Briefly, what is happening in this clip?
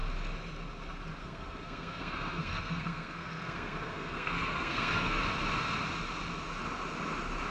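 Waves washing on a beach, with wind buffeting the microphone.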